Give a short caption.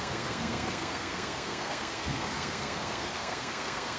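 Steady rain.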